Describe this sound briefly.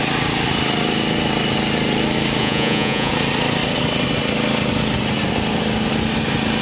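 BCS 740 two-wheel tractor's petrol engine running steadily under load while it drives a 75 cm lawn scarifier attachment across grass.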